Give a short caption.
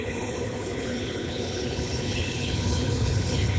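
BNSF double-stack intermodal container cars rolling past: a steady rumble of steel wheels on rail.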